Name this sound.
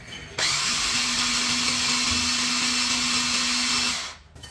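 food chopper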